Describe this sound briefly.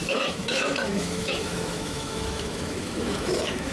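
Metal ladle stirring a thick kootu in a clay pot, scraping and knocking against the pot's sides several times, over a steady sizzle of hot tempering oil mixed into the kootu.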